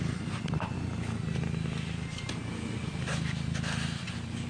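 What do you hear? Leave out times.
Cat purring softly and steadily.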